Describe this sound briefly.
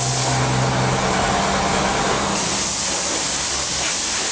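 Compressed-air paint spray gun hissing steadily while paint is sprayed onto a steel vehicle chassis frame.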